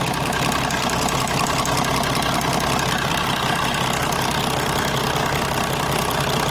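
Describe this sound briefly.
Perkins M185C six-cylinder turbo marine diesel idling steadily.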